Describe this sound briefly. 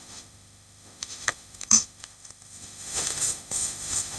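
Small sounds of craft tools being handled on a tabletop: a few light clicks.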